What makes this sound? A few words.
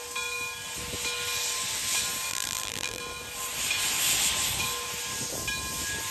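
steam locomotive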